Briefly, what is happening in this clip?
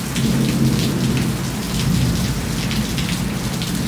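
Steady rain falling and pattering on surfaces during a thunderstorm.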